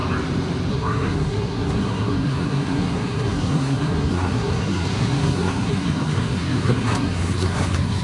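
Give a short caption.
A low, steady motor hum, like an idling engine.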